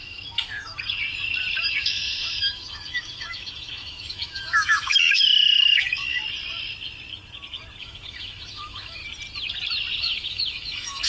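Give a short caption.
Songbirds singing: a string of chirped, trilled and whistled phrases, one after another.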